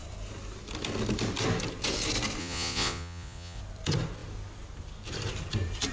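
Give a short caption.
Thick freezer frost being scraped and chipped off with a hand tool: crunching, scratching strokes with sharp knocks as the tool hits the ice.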